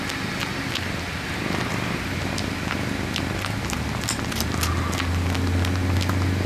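Domestic cat purring steadily, louder in the second half, while sucking on its own paw with scattered small wet clicks.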